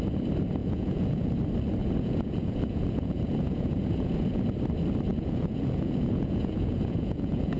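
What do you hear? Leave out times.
Steady rushing rumble of wind over a keel-mounted camera on a hang glider flying under aerotow, unbroken throughout.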